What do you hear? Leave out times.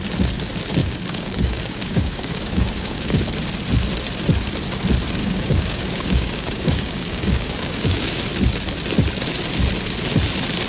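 Thunderstorm.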